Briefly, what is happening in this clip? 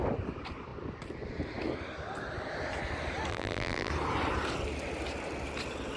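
Wind blowing on the microphone, with the noise of light road traffic passing on the new road.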